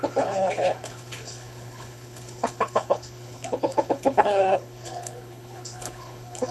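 Young white rooster clucking in four short bouts. Each bout is a quick run of clucks ending in a longer note.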